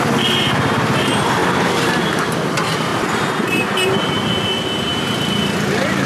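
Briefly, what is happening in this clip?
Road traffic running past.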